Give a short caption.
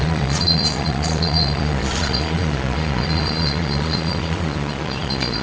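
Steady outdoor background noise.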